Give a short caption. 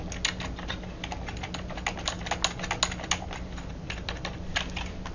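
Typing on a computer keyboard: a run of quick, irregular keystrokes, over a faint steady low hum.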